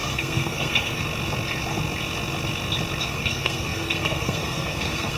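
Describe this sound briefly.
A small pump running steadily with a continuous hum and rushing water, pushing water through a tube over the gills of an anesthetized fish. Faint scattered ticks sit on top of it.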